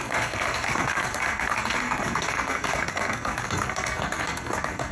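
Audience applauding, many hands clapping densely and thinning out near the end.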